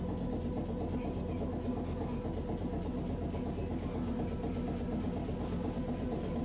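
Tosaden streetcar's machinery running steadily: an even hum with a held tone and a fine rapid rattle.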